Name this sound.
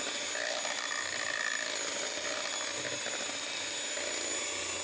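hand mixer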